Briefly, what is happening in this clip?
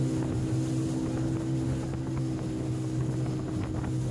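Motorboat engine running at a steady speed, a constant even hum, with water rushing past the hull and wind on the microphone.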